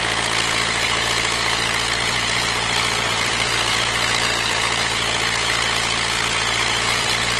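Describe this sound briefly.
The Tiger Moth's 130 hp de Havilland Gipsy Major four-cylinder inverted engine running steadily at low power with the wooden propeller turning, during a magneto check.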